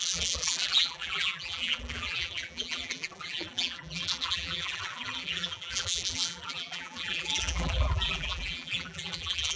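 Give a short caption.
A large flock of budgerigars chattering continuously, many birds at once, with frequent sharp chirps and squawks.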